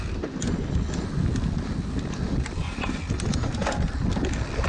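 Mountain bike rolling down a rough dirt trail: a steady low rumble from the tyres and ground, broken by irregular sharp clicks and rattles from the chain and bike parts.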